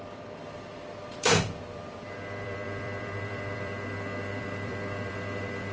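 A loud sharp click as the mill's spindle circuit is switched on, then about a second later the spindle motor starts and runs with a steady whine of several tones. Underneath is the low hum of the control enclosure's cooling fans.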